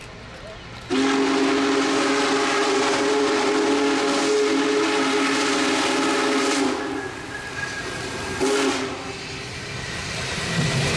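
Union Pacific Big Boy 4014 steam locomotive's whistle: one long blast of several notes sounding together for about six seconds, then a short toot about two seconds later. The locomotive's low rumble builds near the end as it draws close.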